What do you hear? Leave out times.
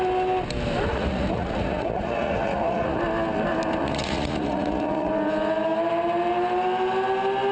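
Porsche race car engine under hard acceleration on track. Its pitch climbs through the gears with quick upshifts.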